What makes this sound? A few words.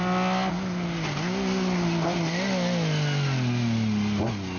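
rally car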